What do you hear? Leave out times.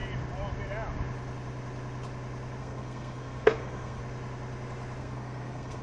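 Outdoor noise with faint voices.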